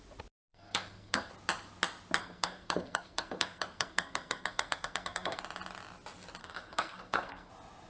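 A ping pong ball bouncing on a tiled floor: sharp ticks that come faster and faster as the bounces shrink, running together into a quick patter as the ball settles. A few more separate taps of the ball follow near the end.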